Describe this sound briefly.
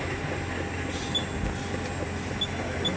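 Steady machinery noise from a factory floor, with short high-pitched beeps.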